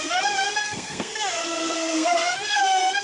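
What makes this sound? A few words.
router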